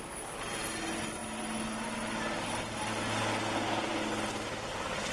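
Eurocopter AS332 Super Puma helicopter flying low overhead: the steady whir of its main rotor and turbines, with the low drone growing louder around the middle of the pass.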